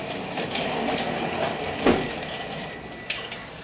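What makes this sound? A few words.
ride-on toy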